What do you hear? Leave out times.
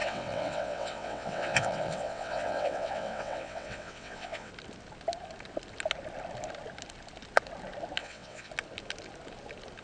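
Underwater water noise heard through a camera housing.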